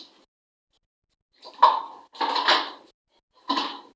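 Dishes and kitchenware clattering at a sink: a few short, separate knocks and rattles, the loudest about two seconds in.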